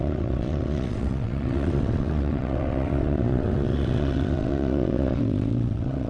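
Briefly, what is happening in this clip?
ATV engine running steadily under way, heard from a camera mounted on the quad's front rack. The sound swells and eases as the throttle changes.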